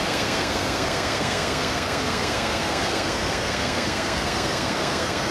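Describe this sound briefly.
Loud, steady rush of whitewater river rapids.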